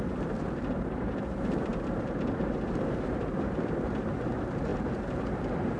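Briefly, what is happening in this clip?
Steady road and engine noise inside the cabin of a moving Buick station wagon.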